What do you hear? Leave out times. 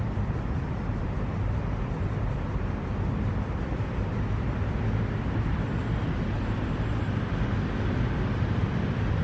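Steady low rumble of distant road traffic.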